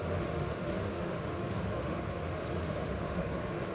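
Boiled potato rubbed on a flat metal hand grater: soft, rhythmic scraping strokes, about three a second, over a steady background hum.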